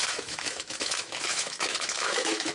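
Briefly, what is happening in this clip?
Crinkling and rustling of trading-card pack foil and cards being handled.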